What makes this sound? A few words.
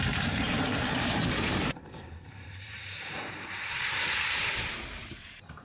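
vehicle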